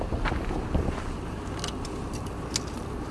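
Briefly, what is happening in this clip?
Dry twigs and branches rustling, clicking and cracking as a hand pushes through them and handles a small container hanging in the tree. The clicks are scattered.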